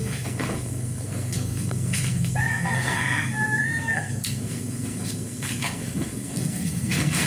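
A rooster crowing once, about two and a half seconds in, for nearly two seconds, over a low steady hum and a few sharp clicks.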